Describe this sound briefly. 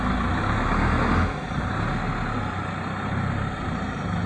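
Terex TLB 740S backhoe loader's diesel engine running under load as the backhoe lifts a full bucket.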